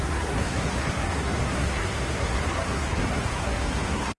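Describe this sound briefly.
Waterfall in full spring snowmelt flood: a loud, steady rush of falling water, broken by a few brief cuts.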